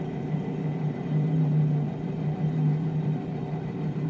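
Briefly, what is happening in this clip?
Metal lathe turning down a Model T driveshaft: a steady running hum from the spindle and gearing.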